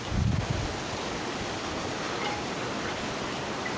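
Steady outdoor background hiss, with a brief low rumble about half a second in.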